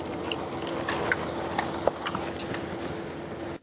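Footfalls of several people in combat boots running on asphalt, an irregular patter of steps, over a steady low hum. The sound cuts off suddenly just before the end.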